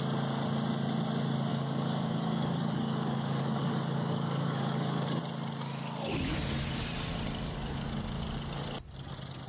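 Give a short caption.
Ford 8N tractor's four-cylinder gasoline engine running steadily as the tractor drives along.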